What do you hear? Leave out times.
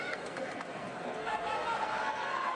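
Referee's whistle blows briefly.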